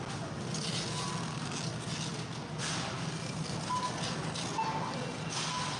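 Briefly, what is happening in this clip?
Self-checkout ambience: a few short single barcode-scanner beeps and brief rustles of plastic bags over a steady store hum.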